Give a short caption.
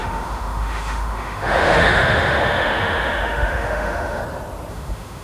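A person breathing audibly through a qi gong movement.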